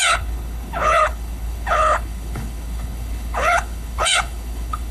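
Baby chinchilla crying: five short, high-pitched calls, each rising and then falling in pitch, a second or so apart. The owner takes the crying not for fear but for the baby calling to the older chinchilla as if to its mother.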